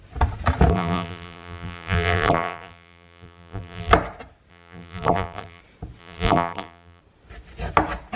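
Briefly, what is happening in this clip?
Cleaver and kitchen knife chopping vegetables on a wooden cutting board.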